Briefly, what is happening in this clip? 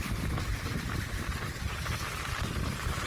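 Strong wind buffeting the microphone over lake waves breaking and splashing against the bank.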